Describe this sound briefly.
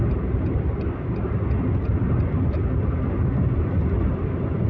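Steady rumble of a car driving, heard from inside the cabin: engine and tyre noise.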